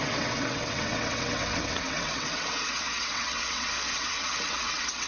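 Kitchen faucet water running and splashing into the sink basin while the sink's garbage disposal motor hums; the hum stops about two seconds in and the water keeps running.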